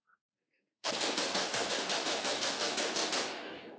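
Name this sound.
rifle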